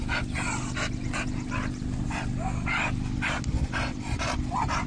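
American Staffordshire Terrier panting in quick, short breaths, about two to three a second.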